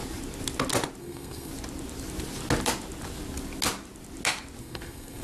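The plastic clips of an HP Mini 210 netbook's base panel snapping into place as the panel is pressed down: about five sharp clicks spread over a few seconds, two of them close together about half a second in.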